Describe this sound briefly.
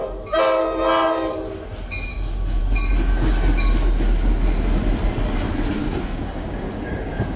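F40 diesel locomotive's air horn sounding a chord.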